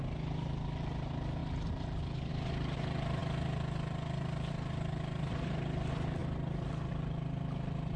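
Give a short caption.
Honda 2.3 hp four-stroke outboard motor being pull-started.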